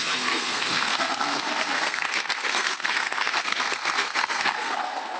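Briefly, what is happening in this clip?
Crowd applauding over splashing water, with scattered voices.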